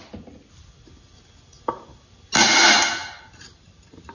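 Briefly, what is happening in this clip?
A CO2 air pistol firing a single lead pellet into concrete at point-blank range.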